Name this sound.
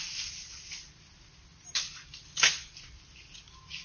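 dog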